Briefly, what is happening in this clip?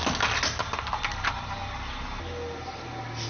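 Plastic baby-bottle candy containers full of jelly beans crackling and snapping as a car tyre rolls over and crushes them.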